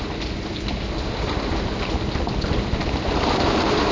Rain Interior ambience
Interior ambience during rainstorm with pelting rain on window. Some distant thunder rumbles.